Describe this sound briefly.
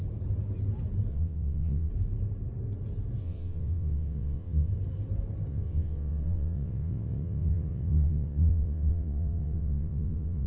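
Car driving.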